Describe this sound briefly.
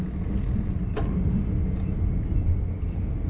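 Wind on the microphone and road noise from a moving bicycle.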